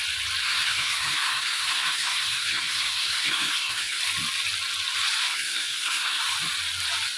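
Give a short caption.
Chicken pieces frying in hot oil in a wok, a steady sizzle while a wooden spatula turns them. The sizzle is wet and spattery because the freshly added chicken is still giving off water into the oil.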